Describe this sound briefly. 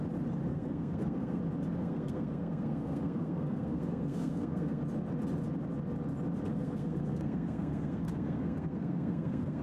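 Steady cabin noise inside an Airbus A380-842 at cruise: a loud, even rumble of airflow and the Rolls-Royce Trent 972 engines, with a faint steady hum over it and a few faint clicks.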